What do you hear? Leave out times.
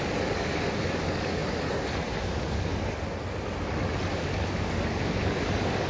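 Small sea waves washing onto a sandy beach.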